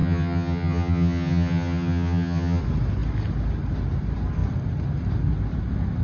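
Steady low rumble of motor-vehicle engines, even in level throughout.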